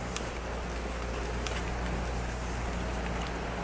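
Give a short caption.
Steady low idle hum of a 2017 Corvette Stingray's 6.2-litre LT1 V8, heard from inside the cabin.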